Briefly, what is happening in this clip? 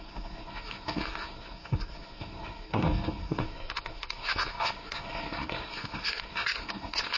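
Handling and movement noise.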